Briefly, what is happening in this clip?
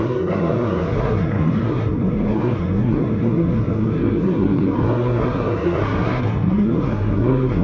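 Race car's engine heard from inside the cockpit at racing speed on a dirt oval, its revs rising and falling over and over as it accelerates and backs off.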